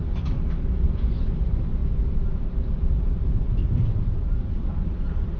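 A TTC streetcar running on its rails, heard from on board: a steady low rumble with a few light clicks.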